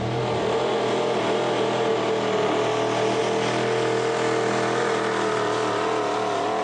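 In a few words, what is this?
truck engine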